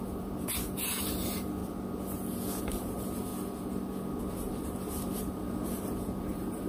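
Yarn drawn through crocheted fabric with a yarn needle: two brief soft swishes about half a second in, then near silence with a faint steady hum.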